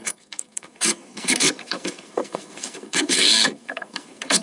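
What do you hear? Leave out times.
Cordless drill boring into a hardwood table leg, run in short bursts with pauses between.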